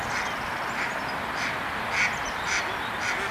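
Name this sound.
duck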